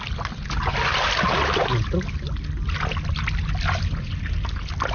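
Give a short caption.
Canal water splashing, trickling and pouring in irregular bursts.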